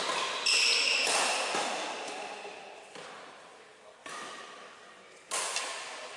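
Badminton rally: rackets striking the shuttlecock about once a second, each hit sharp and ringing, with a long echo in the large hall.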